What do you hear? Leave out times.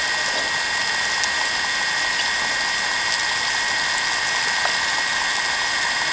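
Steady muffled hiss of the sea heard underwater through a waterproof camera housing, with a thin steady tone and a few faint clicks.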